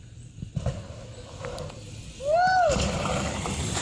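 Bicycle landing a dirt jump with a couple of knocks about a second in, then rolling over dirt. About two and a half seconds in, a person gives a short loud whoop that rises then falls in pitch, followed by a steady rush of noise.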